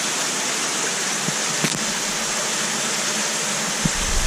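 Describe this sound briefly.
Steady background hiss with a few light clicks and taps as a wire-mesh fish trap is opened over a plastic bucket.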